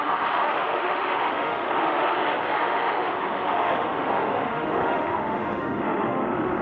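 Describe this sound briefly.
Formation of Aermacchi MB-339 jet trainers passing overhead, their Rolls-Royce Viper turbojets making a steady, loud rushing jet noise.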